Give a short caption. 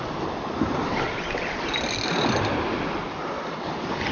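Sea surf washing against the rocks with wind on the microphone, swelling and easing, and the clicking of a Shimano Stella 8000 spinning reel.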